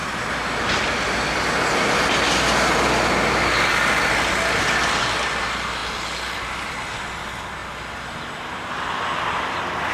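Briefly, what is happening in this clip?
Road traffic going past.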